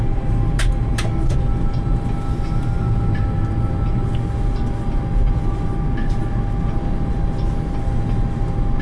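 Airliner cabin noise while taxiing after landing: a steady low rumble from the engines and wheels on the taxiway, with a thin steady tone and a few sharp clicks about half a second in.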